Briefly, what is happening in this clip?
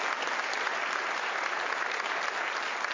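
Audience applauding, a steady dense clapping that holds at one level throughout.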